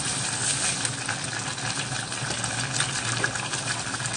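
Pot of coconut-milk curry with bamboo shoots and tofu simmering on the stove: a steady bubbling with many small scattered pops.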